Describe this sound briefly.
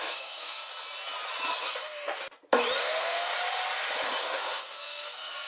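Evolution Rage2 carbide-blade chop saw cutting through steel tubing and flat strap, about five separate cuts.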